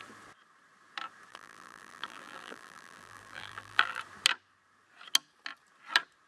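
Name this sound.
deer antlers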